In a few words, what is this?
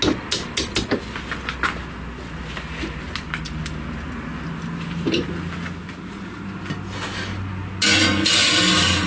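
metal clinks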